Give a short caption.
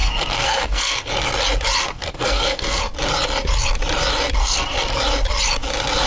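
Chainsaw file rasping across the cutters of a 3/8-pitch chain on a Stihl MS661 bar in repeated strokes, sharpening the dulled chain by hand.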